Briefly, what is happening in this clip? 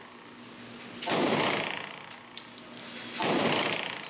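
Seven shots from a Glock 20 10mm pistol, fired singly at uneven intervals.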